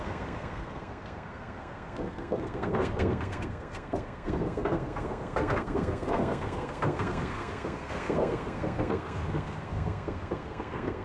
W 42nd St, New York, NY, USA - Traffic noise next to the New York Public Library
Traffic rolling over large construction steel plates next to the New York Public Library.
United States, 1 April 2022, 17:55